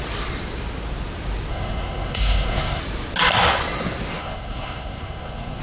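Sharp clicks from handling a small plastic breadboard with wires and a chip on a desk: one click about two seconds in, then a quick double click a second later.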